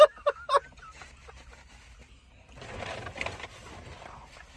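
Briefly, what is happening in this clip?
People laughing in quick repeated bursts.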